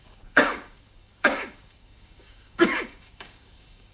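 A man coughing and clearing his throat in three short bursts, the last the loudest.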